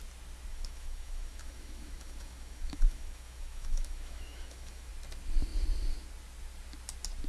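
Computer keyboard keys typed in short, scattered clicks while a phone number is entered, over a low steady hum.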